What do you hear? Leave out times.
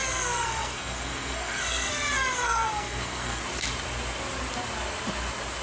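Domestic cats meowing to be fed.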